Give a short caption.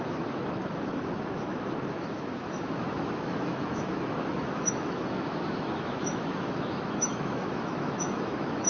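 Steady rushing outdoor noise with high chirping calls over it.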